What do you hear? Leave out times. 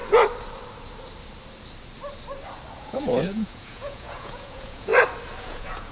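Dog barking at intervals, five single barks, over a steady chorus of crickets and other night insects.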